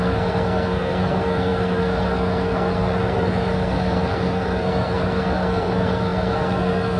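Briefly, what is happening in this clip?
Steady mechanical hum, a low tone with a fainter higher tone above it, holding constant with no change in level.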